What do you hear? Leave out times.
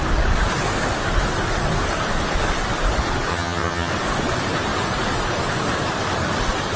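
Steady rushing outdoor ambient noise by open water.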